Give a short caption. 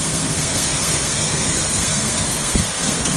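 Steady drone of bulk ship-loading machinery with a low hum, mixed with the rushing hiss of granular fertilizer pouring from the loading spout into the cargo hold. A few short knocks stand out.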